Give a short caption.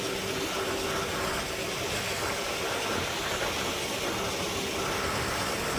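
Heavy road-construction machinery working gravel.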